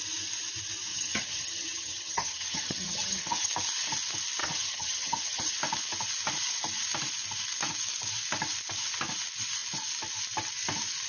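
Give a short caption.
Minced garlic sizzling in hot oil in a nonstick frying pan.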